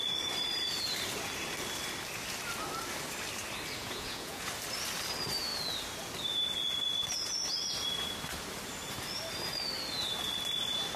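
A forest bird singing the same phrase about three times: a held high whistle with a note sliding downward into it, at the start, around five to seven seconds in and near the end. Between the calls come a few sharp snaps of twigs and branches as someone moves through dense undergrowth, the loudest about eight seconds in.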